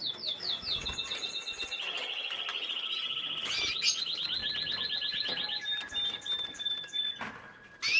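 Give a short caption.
Canaries singing: fast trills of rapidly repeated notes alternating with long held whistled notes and quick rising chirps, with a few short sharp knocks.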